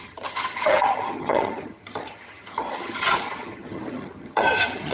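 Chef's knives dicing onion on wooden cutting boards: an irregular run of short knife strokes knocking on the wood, roughly one a second.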